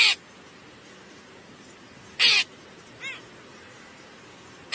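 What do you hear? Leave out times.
Cat calling at a crow: about eight short, high-pitched meows at irregular intervals.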